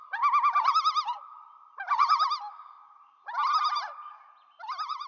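Common loon giving its tremolo call, a quavering, laughing call repeated about five times, each phrase lasting under a second.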